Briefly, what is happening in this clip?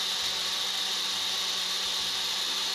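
Electric mixer grinder (mixie) running at full speed, grinding bananas with sugar, oil and milk into a smooth liquid batter. It is a loud, steady whir with a low hum.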